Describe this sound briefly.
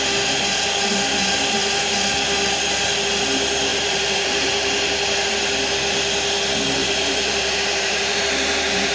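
CNC router spindle with a tapered carving bit cutting relief into a wooden panel: a steady whine over the continuous hiss and rasp of the bit in the wood.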